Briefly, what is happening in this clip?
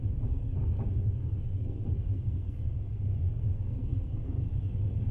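Passenger train running along the track, a steady low rumble of the wheels and carriage heard from inside the car.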